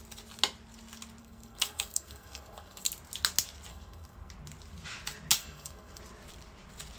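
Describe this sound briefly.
A special-effects makeup prosthetic being peeled and torn away from skin and snipped with scissors: irregular sharp crackling and tearing.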